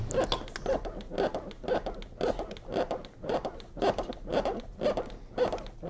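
Chest compressions on a CPR training manikin: a steady rhythm of about two pushes a second, each a short rustling compression sound from the manikin's chest.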